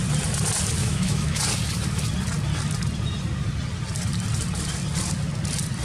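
Dry leaves rustling and crackling in short bursts, loudest about a half and one and a half seconds in with a few fainter rustles later, over a steady low hum.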